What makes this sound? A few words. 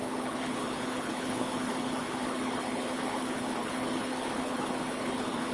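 TIG welder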